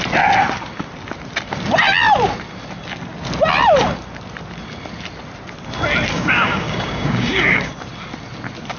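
A man's wordless whoops and yells, sweeping up and down in pitch, in imitation of a roller-coaster ride. There are two loud cries a couple of seconds apart, then a longer, weaker stretch of voice a few seconds later.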